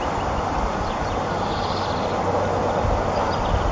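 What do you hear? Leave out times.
European greenfinch singing.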